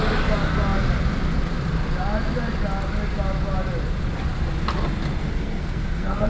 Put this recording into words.
Traffic Sound, Walking through the market, Sony PCM D50+ Soundman OKM II